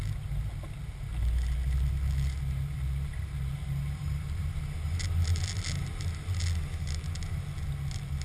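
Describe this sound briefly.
Pickup truck on a Sno Trex rubber track system driving through snow, heard from a camera mounted on the truck's side: a steady low rumble with light clicks and scrapes here and there.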